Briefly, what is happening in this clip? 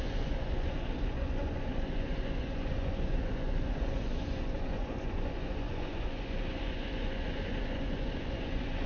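Wind buffeting an action camera's microphone on an e-bike cruising at about 25 mph, a steady rumble with a faint even hum underneath.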